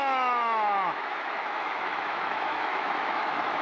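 Baseball stadium crowd cheering steadily after a home run. Over it, a TV commentator's long drawn-out shout falls slowly in pitch and ends about a second in.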